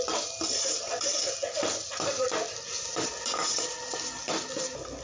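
A slotted metal spoon scraping and knocking against a metal pot as chopped onions and spices are stirred, with repeated irregular strokes over a steady sizzle of frying oil.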